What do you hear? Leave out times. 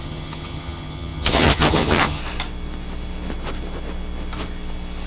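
Handling noise from a 1:18 scale model car being moved by hand.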